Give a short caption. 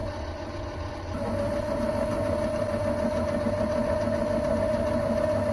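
Mini metal lathe running, its tool facing a spinning metal disc.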